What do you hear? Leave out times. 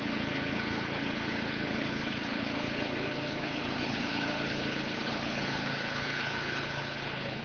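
Steady drone of a motor or engine running.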